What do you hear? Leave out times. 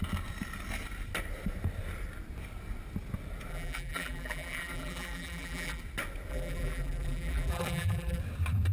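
Skateboard on concrete: wheels rolling, with sharp clacks of the board popping, hitting and landing.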